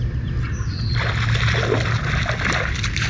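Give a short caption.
Steady low hum with two short falling bird chirps.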